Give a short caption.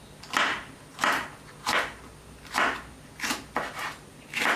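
Kitchen knife slicing a light-green capsicum into thin rings on a wooden chopping board. There are about ten slow, evenly spaced cuts, each ending in a sharp knock of the blade on the board.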